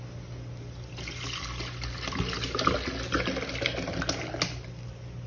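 Milk pouring from a plastic bottle into a plastic blender jar, running for about three and a half seconds from about a second in.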